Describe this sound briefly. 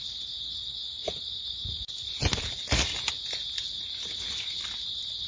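Steady chorus of insects, a continuous high-pitched buzz, with scattered crackles and clicks over it.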